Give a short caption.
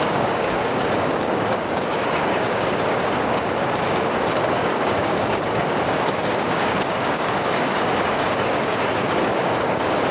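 Steady in-flight noise of a Savannah STOL ultralight aircraft: engine and propeller drone mixed with wind rush on the microphone.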